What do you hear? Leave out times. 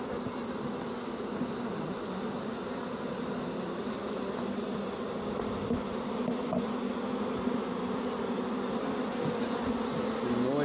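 Honey bees buzzing in a steady hum around an open hive box crowded with bees.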